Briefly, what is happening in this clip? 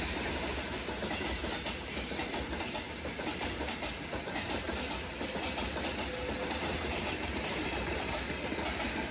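A freight train of open gondola wagons rolling past at speed, the wheels clattering steadily on the rails over a continuous low rumble.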